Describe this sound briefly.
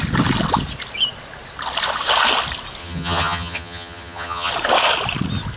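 Shallow muddy water sloshing and splashing as a person wades through it and gropes for fish by hand.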